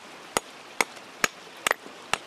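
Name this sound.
hammer on stone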